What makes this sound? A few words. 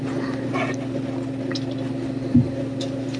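glove rubbing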